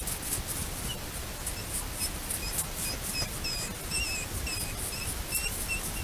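A small animal giving a run of short, high chirps, about two a second, starting about half a second in, over a steady hiss.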